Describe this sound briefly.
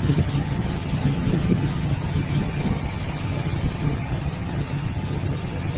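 Steady, continuous high-pitched trilling of a night insect chorus, crickets.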